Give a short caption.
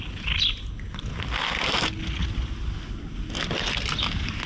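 Stray cat purring while a hand strokes it.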